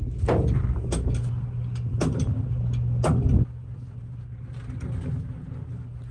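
A ship's engine drones steadily under several sharp knocks and thuds as a thick braided rope is hauled and dropped on the steel deck. A little under three and a half seconds in it gets suddenly quieter, leaving the low drone with only faint knocks.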